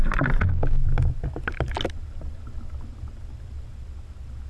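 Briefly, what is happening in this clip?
River water splashing as a fish is lowered into it by hand.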